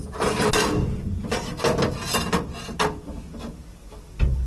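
Sharp knocks and clinks of metal parts being handled and set in place against a metal canopy frame, several in the first three seconds, then a duller thump near the end.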